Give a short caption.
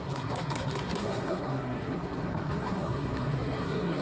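Distant shouts and chatter of football players across an open grass pitch, over a steady low outdoor rumble.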